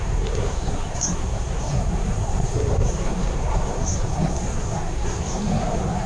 Ilciukai, Lithuania, the bridge
metallic/wooden bridge through river Sventoji. recorded with omni mics for soundcape and LOM geophone on bridge construction
Utenos apskritis, Lietuva, 5 April, 16:55